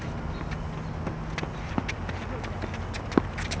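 Tennis ball struck by rackets and bouncing on a hard court: a few sharp, spaced-out knocks, the loudest a little over three seconds in.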